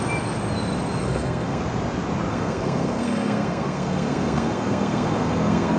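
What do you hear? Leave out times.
Street traffic at a busy intersection: cars and motorcycles pass steadily.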